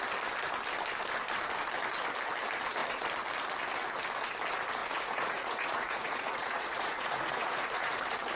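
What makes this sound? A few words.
applause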